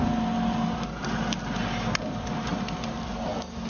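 Steady electric hum of a high-heat overhead steak broiler running, with a few sharp metallic clicks of a utensil and the cast-iron grate scattered through it.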